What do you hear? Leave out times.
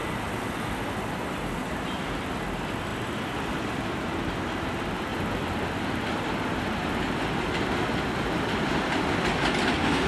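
An R32 subway train approaching on an elevated track, its rumble growing louder.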